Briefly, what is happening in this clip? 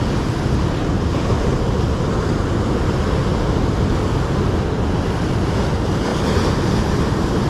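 Heavy surf breaking and washing over rocks, a steady rushing noise, with wind buffeting the microphone.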